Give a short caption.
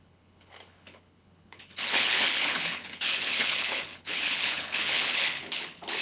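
Loose plastic Lego pieces rattling and clattering as hands sift through a pile of them. A few single clicks come first.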